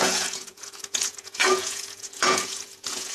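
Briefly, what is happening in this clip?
Spatula stirring chicken pieces and gongura leaves in a cooking pot.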